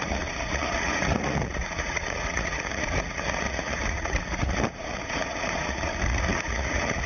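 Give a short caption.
Skis running fast over packed snow, picked up through a camera mounted on the ski itself: a loud, continuous rushing rumble that rises and falls unevenly with the snow surface, with occasional knocks.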